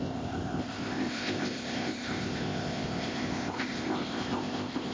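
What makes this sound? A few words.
freight train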